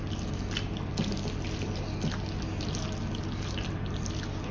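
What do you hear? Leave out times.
Chopsticks and a metal spoon stirring creamy, saucy instant noodles in a ceramic plate: soft wet squelching with scattered light clicks of the utensils against the plate. There is a low steady hum underneath.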